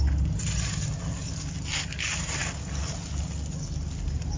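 Hands crushing and crumbling packed dry grey sand: a low thud at the start, then a few short gritty crumbles about two seconds in.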